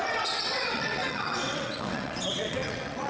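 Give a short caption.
Basketball game on a hardwood gym floor: the ball bouncing, sneakers squeaking in short high chirps, and players and spectators talking and calling out, echoing around the hall.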